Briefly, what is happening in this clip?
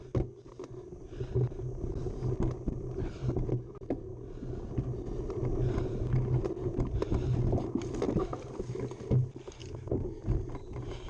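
Mountain bike ridden hard over a rough, rocky trail: a steady rolling drone with frequent sharp knocks and rattles as the bike hits bumps.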